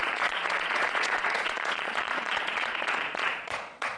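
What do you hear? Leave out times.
Audience applauding.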